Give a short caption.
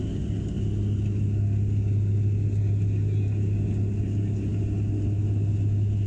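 Propeller drone and engine noise of a Bombardier Dash 8 Q400 turboprop at takeoff power, heard inside the cabin during the takeoff roll.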